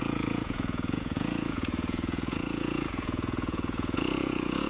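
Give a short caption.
Yamaha YZ250FX dirt bike's single-cylinder four-stroke engine being ridden hard along a woods trail, its note rising and falling continuously as the throttle is opened and chopped.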